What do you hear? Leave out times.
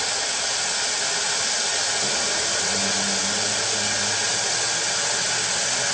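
Steady hiss.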